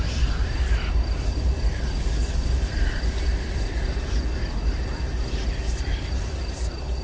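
Eerie haunted-house ambience: a steady low rumble under a thin, steady high cricket-like trill, with scattered short chirps and squeaks.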